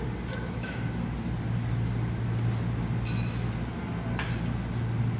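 Metal fork and spoon clinking against a plate as food is cut and scooped: a handful of separate sharp clinks, over a steady low hum.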